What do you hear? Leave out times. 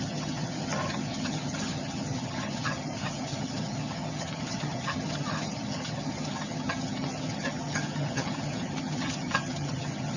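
Diced Chinese sausage and dried shrimp sizzling steadily in oil in a non-stick wok while a spatula stirs them. The spatula scrapes and makes frequent small clicks against the pan.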